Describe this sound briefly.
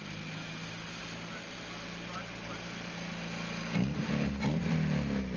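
Ford Sierra's engine running and revving as the car drives through deep snow.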